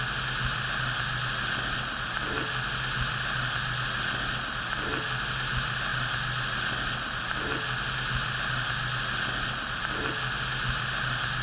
Echos unter der Weltkuppel 09 GroßerHörsaal Echos unter der Weltkuppel
Hamburg, Germany, November 2009